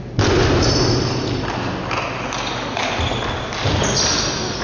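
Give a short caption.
A table tennis rally: the celluloid ball clicks off the bats and table in quick succession, and rubber-soled shoes squeak briefly on the court floor over a hall full of murmuring spectators.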